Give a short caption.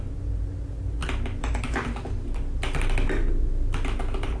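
Typing on a computer keyboard: rapid key clicks in bursts.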